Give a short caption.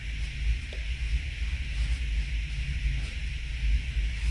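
Steady background hiss with a low, uneven rumble underneath; no distinct events stand out.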